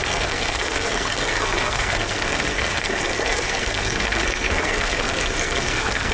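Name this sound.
hose water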